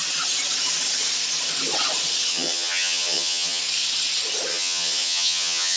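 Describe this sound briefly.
Pressure washer wand jetting water onto concrete pool-deck pavers: a steady, loud spray hiss with a faint steady hum underneath.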